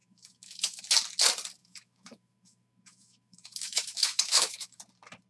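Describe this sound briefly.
Foil trading-card packs being torn open and their wrappers crinkled, one after another.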